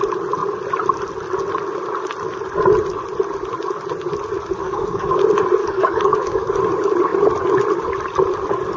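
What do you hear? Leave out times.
Underwater sound through a submerged camera: water gurgling and rushing as snorkellers kick past, over a steady hum.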